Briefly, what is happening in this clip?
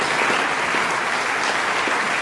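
Brief near silence.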